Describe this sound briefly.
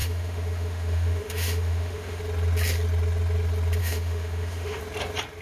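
Dump truck's diesel engine idling, a heavy low rumble that swells and fades unevenly under a steady hum.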